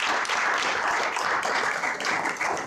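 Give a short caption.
A roomful of people applauding.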